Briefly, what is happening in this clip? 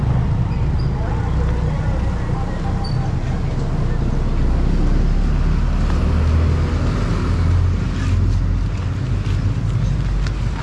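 Street traffic.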